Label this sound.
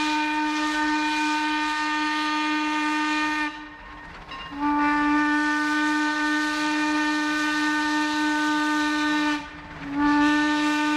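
steam whistle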